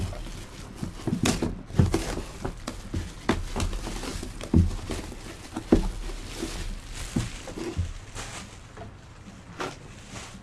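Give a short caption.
A sealed cardboard box being torn open and handled: packaging tearing and crinkling, with scattered irregular knocks and taps.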